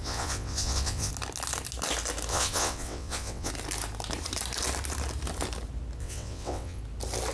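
Foil-lined trading-card booster pack wrapper crinkling and tearing as it is pulled open by hand, a dense crackle for about six seconds, then thinning out, with a short rustle near the end.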